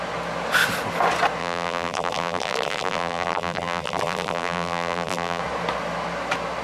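Scattered light clicks and taps of a plastic action figure and its packaging being handled, several coming in quick runs about one and a half to four and a half seconds in.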